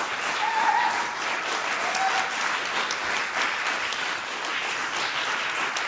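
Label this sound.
applause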